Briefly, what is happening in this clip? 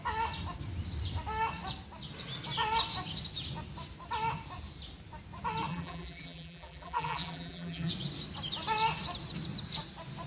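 Outdoor birdsong.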